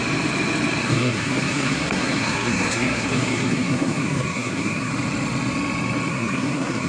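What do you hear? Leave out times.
Steady hum of gas burners on a kitchen stove, with a faint whine, and a few sharp knocks of wooden chopsticks against a steel pot.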